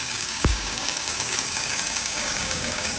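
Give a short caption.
Electric arc welding on a steel disc held in a lathe: a steady crackling hiss from the arc.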